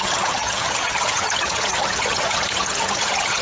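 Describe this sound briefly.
Steady, even outdoor background hiss.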